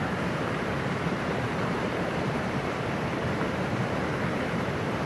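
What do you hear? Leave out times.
Steady rushing of a waterfall and stream.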